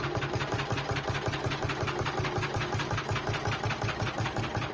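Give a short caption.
Lanz Bulldog tractor's single-cylinder two-stroke engine running with a rapid, even beat.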